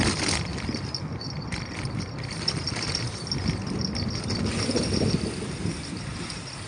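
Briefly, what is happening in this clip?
Bicycle rattling and clattering as it rolls over the road, under a steady rushing noise.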